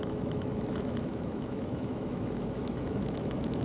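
Car cabin noise while driving: a steady low rumble of engine and tyres on the road. A few light clicks come in near the end.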